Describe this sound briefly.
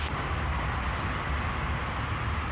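Steady outdoor background rumble and hiss.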